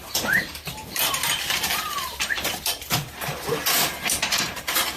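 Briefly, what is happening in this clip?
A series of knocks and bangs from cattle being worked through the corral.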